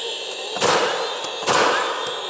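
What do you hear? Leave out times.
Cordless finish nailers firing nails through trim boards into ceiling beam framing.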